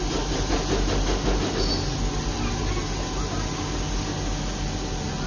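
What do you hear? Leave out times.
Hand pipe cutter being turned around a steel pipe clamped in a vise.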